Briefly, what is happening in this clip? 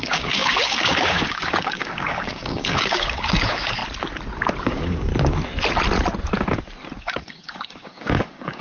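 Small boat being worked in among the branches of a bush at the water.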